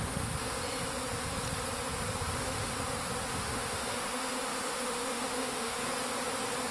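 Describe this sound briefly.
Honeybee swarm in flight: a loud, steady hum of many bees pouring out of and around their hive.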